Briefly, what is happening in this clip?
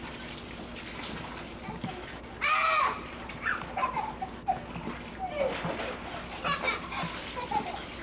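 Young children's voices, chattering and squealing.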